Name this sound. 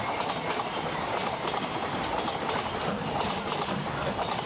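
freight train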